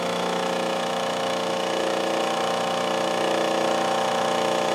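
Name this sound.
scroll saw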